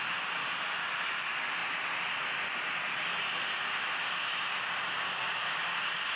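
Jet aircraft engines running steadily: a loud, unchanging rushing noise with a faint low hum underneath.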